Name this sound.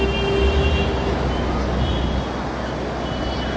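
traffic noise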